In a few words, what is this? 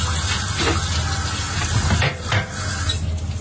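water tap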